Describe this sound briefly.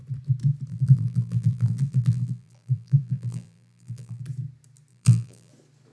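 Typing on a computer keyboard: quick runs of keystrokes with short pauses.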